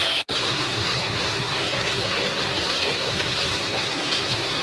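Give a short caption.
Small fountain jets splashing into a shallow pool, a steady watery hiss, with people's voices murmuring in the background.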